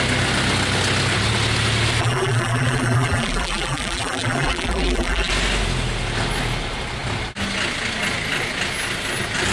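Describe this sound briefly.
A motor vehicle's engine running with a steady low hum.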